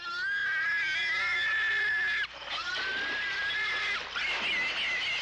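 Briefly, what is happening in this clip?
A herd of domestic pigs squealing, high-pitched and wavering.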